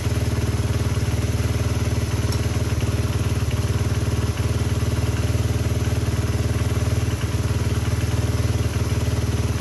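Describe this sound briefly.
Honda XR100R's small air-cooled single-cylinder four-stroke engine idling steadily.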